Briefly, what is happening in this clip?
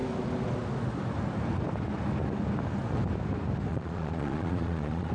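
Steady city road traffic heard from a car being driven through town: a continuous wash of engine and tyre noise with a low engine hum.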